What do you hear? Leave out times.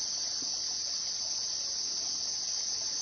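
Steady, high-pitched insect chorus from the surrounding vegetation.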